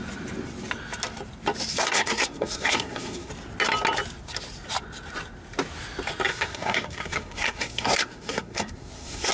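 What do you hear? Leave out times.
Irregular metal clinks, taps and scraping as a clutch pressure plate is handled and seated over the friction disc against the flywheel.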